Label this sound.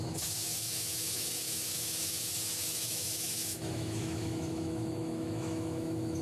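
spray gun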